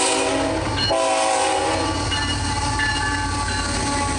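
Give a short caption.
Norfolk Southern freight locomotive's air horn blowing for a grade crossing.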